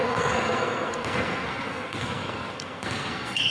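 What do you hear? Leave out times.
A basketball being dribbled on a wooden gym floor, with scattered bounces and a few short high sneaker squeaks, echoing in a large indoor hall.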